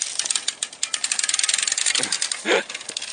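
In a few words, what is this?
bicycle freewheel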